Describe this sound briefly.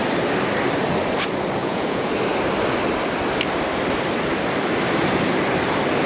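Rough sea breaking on a rocky shore.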